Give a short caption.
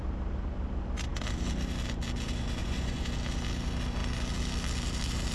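Tractor engine idling steadily, with a few sharp metal clinks as a steel rod is worked against the hitch's lifting arm.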